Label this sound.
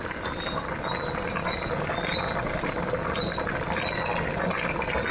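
boiling pot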